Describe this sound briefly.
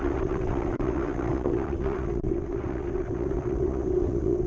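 Steady rumble and wind buffeting on the camera microphone of a mountain bike being ridden.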